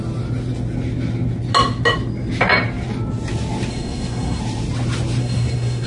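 Three quick metallic clinks of a stainless ice cream scoop against a glass mixing bowl of batter, about one and a half to two and a half seconds in, over a faint steady low hum.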